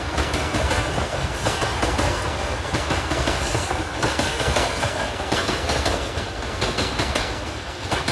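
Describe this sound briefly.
Freight train of covered hopper wagons rolling past, a steady rumble with the wheels clacking over the rail joints.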